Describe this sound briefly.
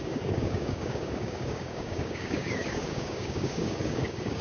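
Wind buffeting the microphone in a steady, gusting rumble over the wash of small waves on the shore.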